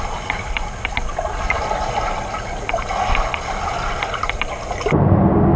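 Underwater sound of a swimmer's front crawl arm stroke in a pool: muffled water with scattered small clicks. About five seconds in it cuts to the sound above the water, a steady low hum.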